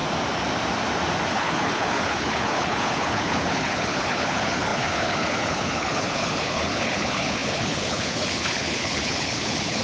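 Steady rushing noise of running water, even and unbroken, growing a little louder just before the end.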